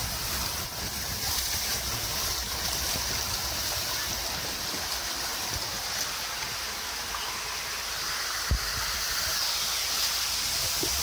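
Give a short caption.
Car driving through floodwater running down a road, heard from inside the cabin: a steady hiss and wash of water around the tyres over a low rumble.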